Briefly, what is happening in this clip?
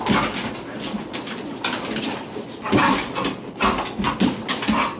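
Two dogs play-fighting, with whimpers and short vocal noises and scuffling on a hard tile floor, in irregular bursts.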